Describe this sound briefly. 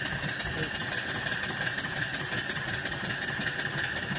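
Homemade mill steam engine with a 2 3/4-inch bore and 4-inch stroke, running on steam just after start-up, with a steady hiss of steam escaping around it.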